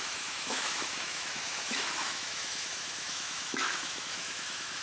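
Chicken and vegetables sizzling in a large wok, with a metal spatula scraping through and tossing them three times.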